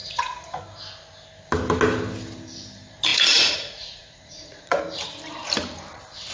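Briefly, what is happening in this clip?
Wooden spatula working meat broth in a stainless steel pressure cooker: the liquid sloshes and splashes in a series of separate strokes, with scrapes and knocks of the spatula against the pot.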